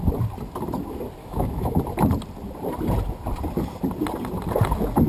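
Small boat rocking on the water: irregular low knocks and slaps of water against the hull, with some wind on the microphone.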